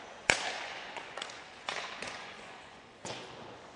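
Hockey puck shot in an ice arena: one sharp crack about half a second in that rings out in the rink's echo, followed by a handful of softer knocks of puck and stick on the ice and goalie gear.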